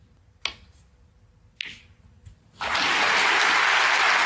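A snooker shot: a sharp click of cue on cue ball about half a second in, a second ball click about a second later, then the arena audience applauding steadily from about two and a half seconds in.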